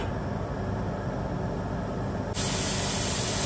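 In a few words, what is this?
frying food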